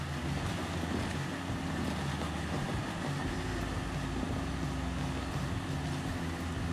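Jeep Cherokee XJ's engine running steadily under load as the Jeep crawls over rock ledges on a trail.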